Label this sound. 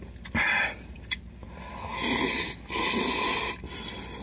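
eating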